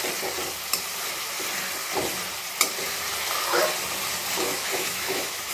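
Spiced onion-tomato-yogurt masala sizzling in oil in a kadai while a metal spatula stirs and scrapes through it, with a few sharp clicks of the spatula against the pan.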